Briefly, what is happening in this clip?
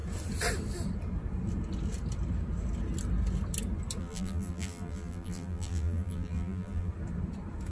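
Someone chewing a burger, with scattered short clicks and crinkles from its paper wrapper, over a steady low hum inside a car cabin.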